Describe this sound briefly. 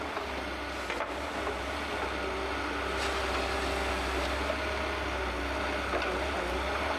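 Diesel engine of an HSM 208F forestry forwarder running steadily while its hydraulic loading crane works, with occasional sharp knocks of logs being grappled.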